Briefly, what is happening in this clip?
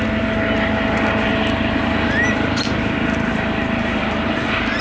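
Airbus Helicopters EC135 twin-turbine helicopter flying low on its approach.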